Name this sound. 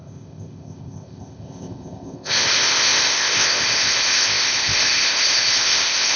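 tire inflator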